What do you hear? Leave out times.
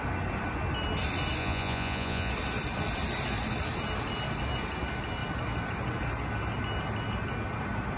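Steady rumble of a San Diego light-rail trolley on the tracks.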